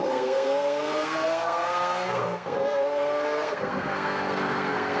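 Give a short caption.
Lamborghini Aventador's V12 accelerating hard.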